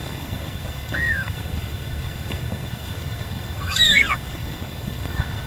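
Newborn kitten giving two short, high mews: a faint one about a second in and a louder one about three and a half seconds in, each rising and falling in pitch.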